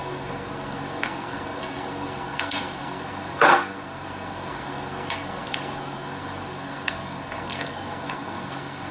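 Light taps and clicks of paint cups and a plastic bottle handled on a tabletop, with one sharp knock a little under three and a half seconds in as the bottle is set down. A faint steady hum runs underneath.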